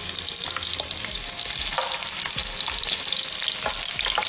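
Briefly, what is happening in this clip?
Chopped garlic sizzling in hot oil in a non-stick pan.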